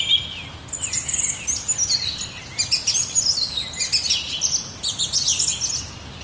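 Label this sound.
bird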